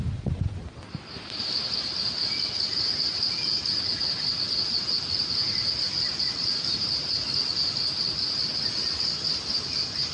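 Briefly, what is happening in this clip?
A few low thumps.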